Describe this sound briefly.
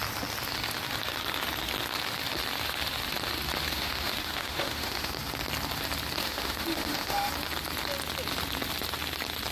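Steady rain pattering: a dense, even patter of drops that keeps up without a break.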